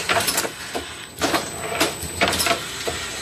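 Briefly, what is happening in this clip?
Automatic rotary bottle-filling machine running: a dense, irregular clatter of small glass bottles knocking together as the turntable indexes and the filling heads work, with a thin steady high tone underneath.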